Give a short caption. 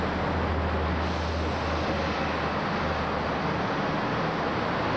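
City road traffic.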